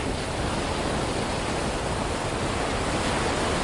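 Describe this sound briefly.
Strong surf breaking on a sandy beach, mixed with wind rushing over the microphone.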